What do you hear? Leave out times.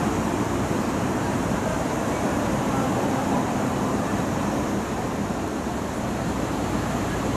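Steady road traffic noise with a low engine hum from vehicles on the street.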